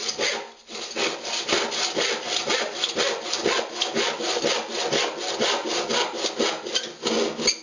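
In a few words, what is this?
handsaw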